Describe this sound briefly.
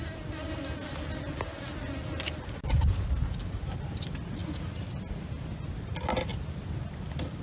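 Scattered light taps and clicks of a knife and hands working on a wooden cutting board while red chilies are cut.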